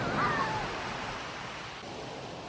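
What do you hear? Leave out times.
Sea waves washing on a rocky shore, fading in and swelling, with gulls calling several times over it.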